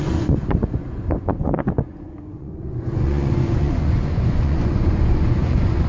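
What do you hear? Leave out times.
Steady low rumble of road and wind noise inside a moving car.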